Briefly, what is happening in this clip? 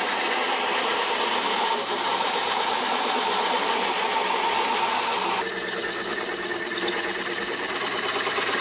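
A drill press drives a hole saw into a wooden block, making a steady, loud cutting sound over the motor's hum. The cut breaks out through the side of the block, so the sawdust clears as it cuts.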